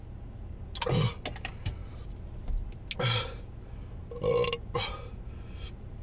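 A man belching three times, short throaty burps about every second and a half, just after gulping carbonated cola.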